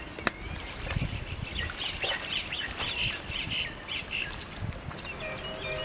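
Birds calling, a quick run of short squawking calls from about two seconds in, over a steady low rumble; a steady droning tone starts near the end.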